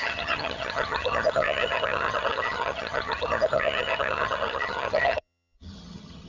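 A dense chorus of animal calls: rapid trains of short pulsed notes, repeating over and over, which cuts off suddenly near the end. After the cut there is faint outdoor background with a low steady hum.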